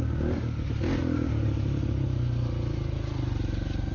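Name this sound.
dirt bike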